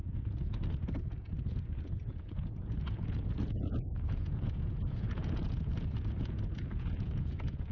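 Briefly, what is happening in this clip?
Wind buffeting the microphone of a mountain bike's action camera while riding a leaf-covered dirt trail, with a steady low rumble and many small clicks and rattles from the tyres and bike over leaves and twigs.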